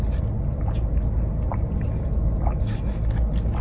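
Low steady hum of an idling car, with a few faint clicks and small handling noises.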